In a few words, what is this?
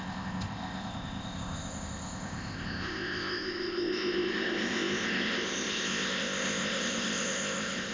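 jet engine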